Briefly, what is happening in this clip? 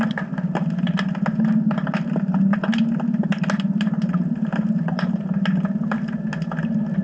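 Underwater ambience picked up by a camera.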